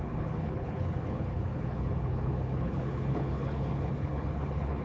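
Car engine and road noise heard inside the cabin while driving: a steady low hum.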